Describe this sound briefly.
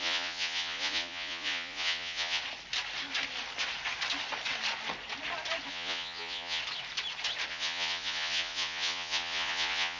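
Stable-yard ambience: a steady background hiss dotted with many short clicks and scuffs of horses' hooves and footsteps on a dirt yard.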